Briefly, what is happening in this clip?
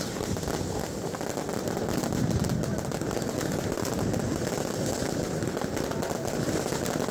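Dense barrage of fireworks and firecrackers going off: rapid, continuous bangs and crackling over the noise of a large crowd.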